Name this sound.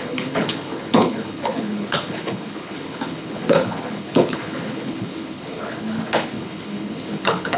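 band loom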